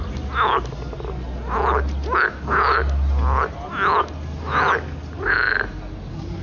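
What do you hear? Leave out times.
Frogs croaking: a string of short, loud croaks at irregular intervals.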